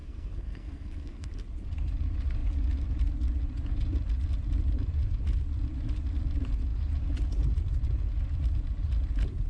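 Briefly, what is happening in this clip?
Wind rumbling on the microphone of a camera riding on a moving bicycle, over the crackle of bicycle tyres rolling on a gravel park path.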